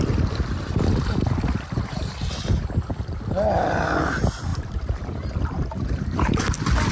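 Water sloshing and splashing close to a phone's microphone held at the surface of a river, with wind buffeting the mic in an uneven low rumble.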